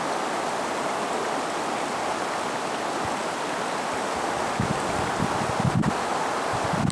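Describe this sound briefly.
Steady outdoor background hiss with no distinct source.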